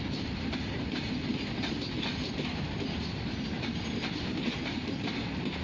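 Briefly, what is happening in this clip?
Loaded freight train of covered goods wagons rolling past at close range: a steady heavy rumble with a running clickety-clack of wheels over the rail joints.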